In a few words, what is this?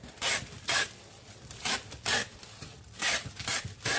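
plastic wrap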